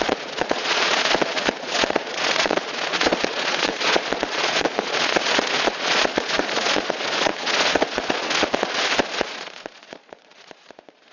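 Fireworks going off: a dense run of rapid crackles and bangs that thins out about nine seconds in and fades to faint scattered pops.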